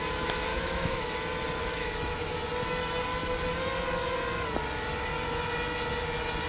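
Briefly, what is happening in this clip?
HK 250 mini quadcopter's motors and propellers humming steadily in flight, the pitch wavering slightly up and down as the throttle changes.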